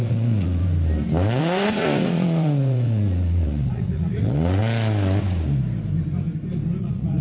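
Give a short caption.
A Peugeot 206 rally car's engine revving hard and dropping back over and over as it drifts around a barrel.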